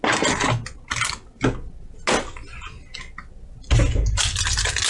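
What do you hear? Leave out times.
Handling noise from trading-card packaging: crinkling plastic wrap, cardboard and foil packs rustling, with many irregular clicks and taps as a box is opened and a pack is pulled out and opened.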